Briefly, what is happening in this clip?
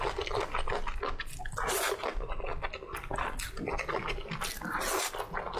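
Close-miked eating: glass noodles slurped off chopsticks and chewed, with wet sticky clicking of the mouth.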